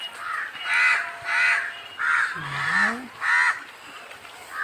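A bird calling repeatedly, about seven short calls roughly two a second, with a pause shortly before the end.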